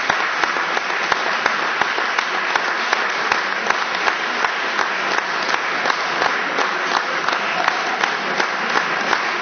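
Audience applauding steadily, a dense run of hand claps with individual sharp claps standing out throughout.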